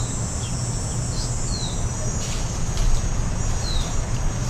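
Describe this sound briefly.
Insects chirring steadily and high-pitched in a garden.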